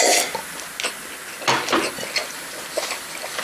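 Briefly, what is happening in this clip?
Soft close-up eating sounds.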